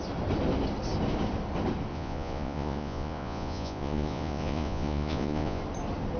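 Inside the carriage of a moving JR Hakodate Line local train: the steady rumble of the wheels on the rails, with a few faint clicks.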